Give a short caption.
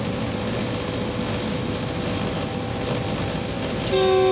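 Diesel locomotive horn heard from inside a running locomotive cab: two short toots.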